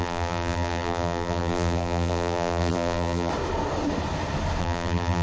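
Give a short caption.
Train running along the track at speed, heard from the locomotive cab: a steady, loud rumble of wheels on rail with machinery noise and a few faint steady tones.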